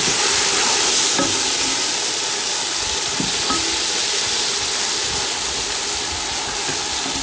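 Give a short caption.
Ground tomato, onion and spice masala sizzling loudly in hot oil in a karahi as it is stirred and fried (bhuna) with a slotted spoon.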